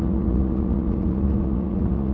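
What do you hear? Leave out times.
Exhaust note of a 2007 Honda VFR800A Interceptor's V4 engine under way, holding a steady pitch that slowly creeps up.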